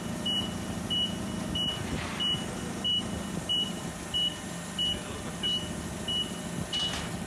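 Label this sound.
forklift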